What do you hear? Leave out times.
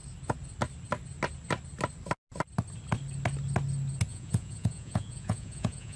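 Wooden stake being driven into packed dirt by blows from a piece of wood.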